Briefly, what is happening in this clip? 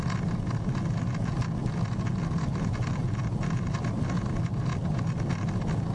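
Steady cabin noise of a Boeing 777-300ER climbing at cruise-like speed, heard inside the cabin by the window: a deep, even roar from its GE90 turbofans and the air rushing past the fuselage.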